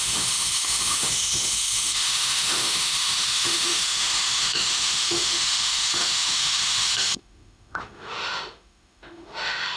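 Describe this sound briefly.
Diced meat frying in a pan: a steady sizzle with a metal spatula tapping and scraping as it is stirred.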